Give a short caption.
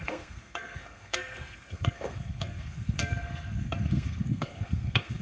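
Wooden chopsticks stirring quail eggs in satay sauce in a metal wok, knocking against the pan with repeated short ringing clicks, over the sizzle of the sauce frying.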